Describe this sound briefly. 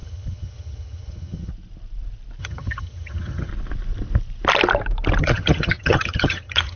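Pond water sloshing and splashing around a GoPro as it bobs in and out of the water, over a low, dull rumble.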